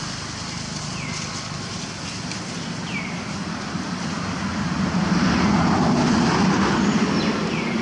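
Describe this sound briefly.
A motor vehicle passing.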